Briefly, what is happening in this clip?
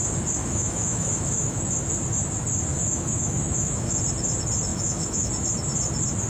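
Crickets chirping in a steady, fast-pulsing high trill.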